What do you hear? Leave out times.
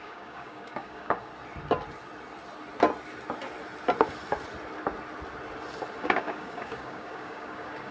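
Wooden spatula stirring chopped onions in melting butter in a nonstick pan, with irregular knocks and scrapes against the pan over a faint sizzle.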